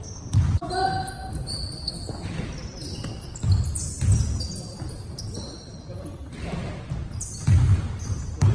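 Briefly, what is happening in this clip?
Basketball bouncing on a hardwood gym floor during play, repeated knocks ringing in a large hall, with players' voices calling out now and then.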